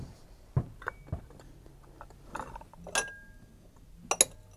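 Bunzlau Castle stoneware bowls clinking as they are handled on the shelf: a series of sharp ceramic clinks, a few of them leaving a short ringing tone.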